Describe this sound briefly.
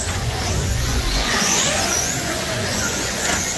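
Wing slot cars racing on a banked track, their electric motors whining in repeated rising and falling glides as they speed up and slow through the turns, over a low rumble.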